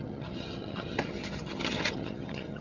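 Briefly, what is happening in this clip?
A person chewing a mouthful of Bonchon crunchy fried chicken and greens.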